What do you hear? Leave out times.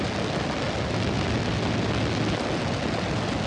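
Loud, steady rush of air with a low hum underneath.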